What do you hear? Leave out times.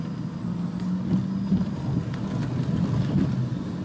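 Car driving on a wet road, heard from inside the cabin: a steady low hum of engine and tyres.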